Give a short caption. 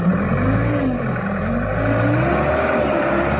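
Mitsubishi 4x4 truck's diesel engine revving under load as it climbs through deep mud, its pitch rising and falling with the throttle.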